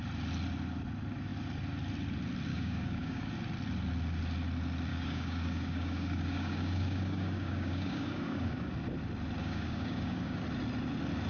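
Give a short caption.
Radial engine of a Caudron G-III biplane replica running steadily, its propeller turning.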